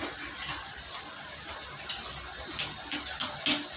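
A steady, high-pitched insect trill, typical of crickets, runs throughout, with a few light clicks of tableware and a sharper knock near the end.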